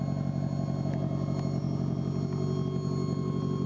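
1988 Toyota Celica All-Trac (ST165) exhaust at the tailpipe, its turbocharged 2.0-litre 3S-GTE four-cylinder idling steadily and evenly.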